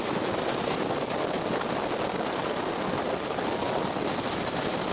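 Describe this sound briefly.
Motorboat under way at speed: a steady, unbroken drone of the engine mixed with water rushing past the hull.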